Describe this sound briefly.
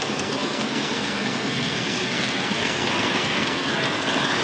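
O gauge model trains running on three-rail track: a steady noise of wheels rolling on the rails and locomotive motors running.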